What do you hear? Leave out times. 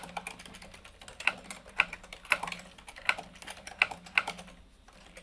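Typing on a computer keyboard: irregular keystrokes as a sentence is typed.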